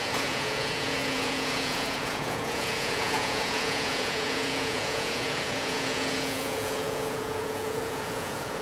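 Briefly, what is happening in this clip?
Steady factory-floor machinery noise.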